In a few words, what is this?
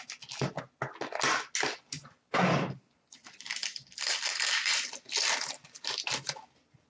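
card pack wrapper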